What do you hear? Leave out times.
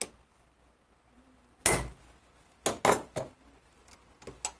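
Hammer striking a rivet-setting die to set brass rivets holding a new clutch hub lining on a 1948 Harley-Davidson Panhead clutch hub.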